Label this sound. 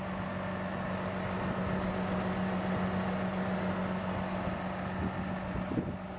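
tractor engine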